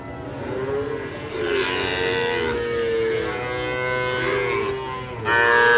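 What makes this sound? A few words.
calf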